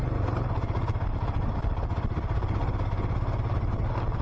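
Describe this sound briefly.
Royal Enfield Himalayan single-cylinder motorcycle engine running at low, steady revs.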